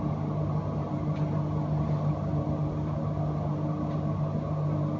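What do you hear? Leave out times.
A steady machine hum with a few faint clicks.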